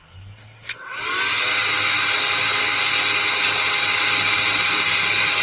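A sharp click, then a small fan motor spins up with a rising whine and runs steadily with a rush of air. This is the fan being switched on by the controller's output.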